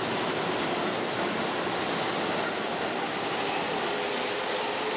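Keihan 6000 series electric commuter train moving along the platform, a steady loud rush of wheel and running noise with a faint motor whine that rises slightly about four seconds in.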